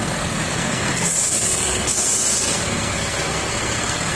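Diesel engine of a Freightliner M2 106 knuckle-boom truck idling steadily, with two short, loud hisses close together about one and a half seconds in.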